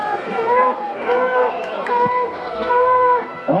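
Several men shouting and yelling, with drawn-out calls overlapping one another.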